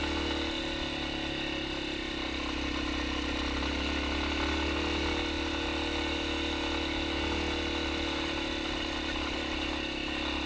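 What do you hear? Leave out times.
Yamaha XT250's single-cylinder engine running steadily as the motorcycle rides along, its pitch rising and falling a little with the throttle.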